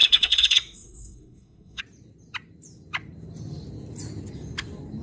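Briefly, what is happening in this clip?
Caged kecial kombo songbird singing.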